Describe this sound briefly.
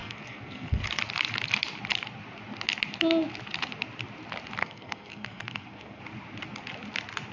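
Plastic Oreo biscuit wrapper crinkling and crackling in a child's hands, in irregular clusters throughout.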